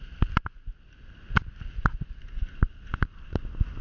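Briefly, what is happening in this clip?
Steady swishing travel noise from a rig pulled by running dogs over a snowy trail, with scattered sharp clicks and knocks.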